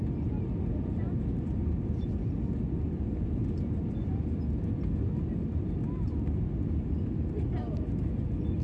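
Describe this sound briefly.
Airliner cabin noise: the steady, even rumble of the engines and airflow, with a faint steady hum above it.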